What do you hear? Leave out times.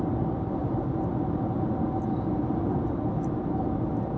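Steady road and engine noise of a car cruising at highway speed, heard from inside the cabin.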